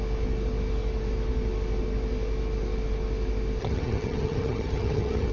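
A steady hum with a constant mid-pitched tone running through it, unchanging throughout.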